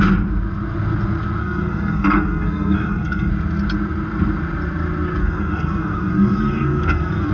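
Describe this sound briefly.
Dirt-track race car engine idling, heard from inside the cockpit, with a few sharp knocks.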